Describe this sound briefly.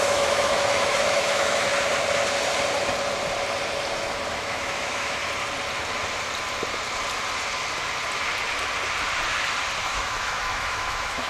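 KiHa 40 diesel railcar going by.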